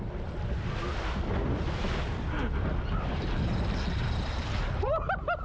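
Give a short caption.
Wind buffeting the microphone over the hum of water and hull on a boat moving across open sea.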